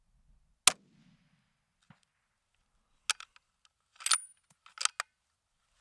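A single shot from a Browning A-Bolt bolt-action rifle about half a second in, sharp and by far the loudest sound, trailed by a short low rumble. Two to four seconds later comes a quick run of metallic clicks and clacks as the bolt is cycled.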